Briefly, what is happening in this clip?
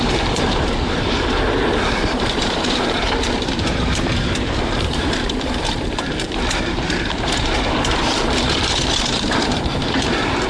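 Mountain bike riding fast along a dirt singletrack: a steady rumble of tyres on dirt and wind buffeting the camera microphone, with frequent clicks and rattles from the bike over bumps.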